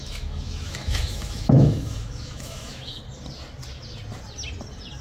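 Small birds chirping faintly in the background, with one loud, dull thud a little under two seconds in.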